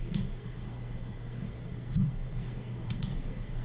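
A few faint computer mouse and keyboard clicks: four sharp clicks, the loudest about two seconds in and two close together near the end, over a low steady hum.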